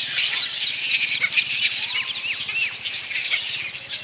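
A roosting colony of fruit bats (flying foxes) calling: many short, high chirps and squeaks overlapping, some sliding up or down in pitch, over a steady low hum.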